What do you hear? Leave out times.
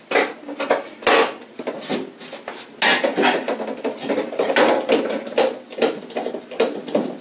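Steel cover of a household breaker panel being unscrewed and worked loose by hand: irregular sharp metallic clicks, taps and knocks.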